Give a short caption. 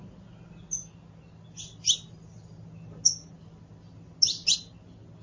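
Saffron finch singing.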